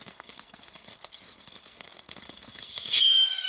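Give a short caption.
Ground firework spraying sparks with a steady crackle and a faint whistle.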